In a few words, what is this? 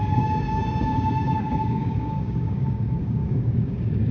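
train horn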